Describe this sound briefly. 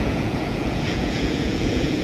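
Ocean surf breaking and washing up a sandy beach in slow swells.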